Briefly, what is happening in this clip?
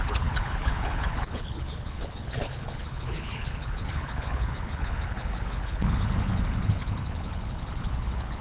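Outdoor ambience: insects chirring in a steady, rapid, high-pitched pulse over a low rumble, with a few faint clicks.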